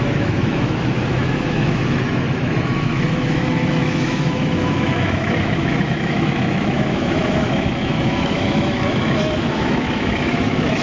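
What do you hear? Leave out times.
Diesel-hauled container freight train passing close by on the station track.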